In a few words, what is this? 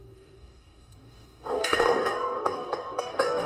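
plastic wrap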